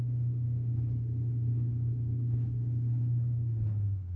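Motorboat engine running steadily at speed, heard from on board as a loud low drone; its note drops slightly near the end.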